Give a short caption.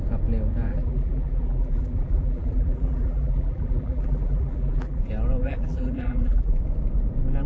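Steady low rumble of engine and tyre noise inside a moving car, with people talking on and off over it.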